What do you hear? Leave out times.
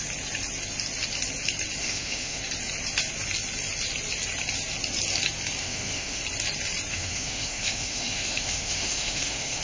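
Egg-mixed pitha cakes deep-frying in hot oil in a pan, a steady sizzle full of fine crackling that grows gradually louder with the gas flame just turned up.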